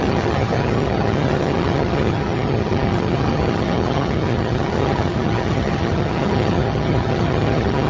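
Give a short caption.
Saab 340 cockpit noise in flight: its twin General Electric CT7 turboprops and propellers make a loud, steady, deep drone.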